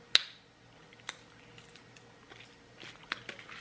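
A few sharp mouth clicks and lip smacks, the loudest about a third of a second in and fainter ones later, as someone tastes a sweet drink.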